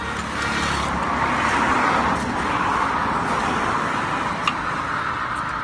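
A road vehicle passing close by: its engine and tyre noise swells to a peak and slowly fades. A single sharp click comes about two-thirds of the way through.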